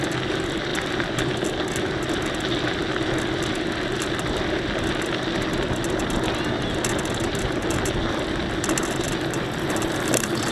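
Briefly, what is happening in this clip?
Mountain bike being ridden: steady rolling noise of the tyres and drivetrain, with a run of fine rattling clicks from the bike's mechanism and a few sharper knocks.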